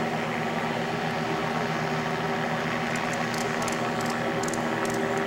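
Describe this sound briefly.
Rotax 912 four-cylinder aircraft engines and their propellers droning steadily overhead.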